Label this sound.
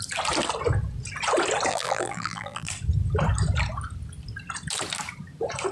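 water lapping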